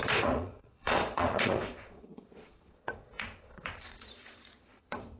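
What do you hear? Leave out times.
A series of sharp knocks and taps.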